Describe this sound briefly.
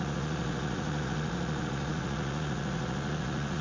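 Diesel engine of a Morooka tracked carrier running steadily, a low hum that shifts in level a few times.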